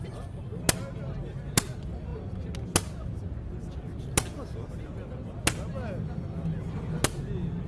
Pl. du Peuple, Saint-Étienne, France - St-Etienne (42000)
St-Etienne (42000)
Manifestation des "Gilets Jaunes"
Auvergne-Rhône-Alpes, France métropolitaine, France, 8 December 2018, 14:00